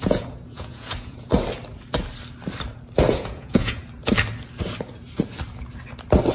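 Mixing utensil working through a crumb topping of flour, oats, brown sugar and butter cubes in a stainless steel bowl, cutting the butter in until it is crumbly. About a dozen irregular strokes, roughly one and a half a second, each a short scrape against the metal bowl.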